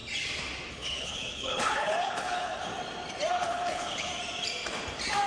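Badminton doubles rally: sharp racket strikes on the shuttlecock every second or so, in a large echoing hall, with drawn-out shouting voices over them.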